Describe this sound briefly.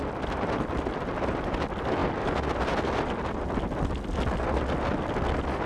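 Steady wind buffeting the microphone over the continuous rolling trail noise of a four-dog sled-dog team pulling the musher at speed.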